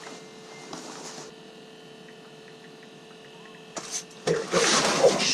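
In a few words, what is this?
vehicle engine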